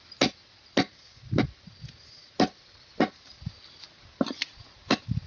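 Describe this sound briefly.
Broad butcher's knife chopping bone-in chicken on a wooden chopping block.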